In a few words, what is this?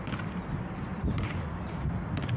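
knocks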